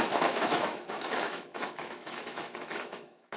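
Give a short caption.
Plastic quart zip-top bag crinkling and rustling as it is handled with chicken bites and hot sauce inside.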